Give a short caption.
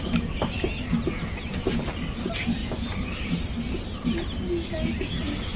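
Birds calling faintly in the background, a scatter of short, repeated calls, with small clicks from two people eating rice and curry by hand off their plates.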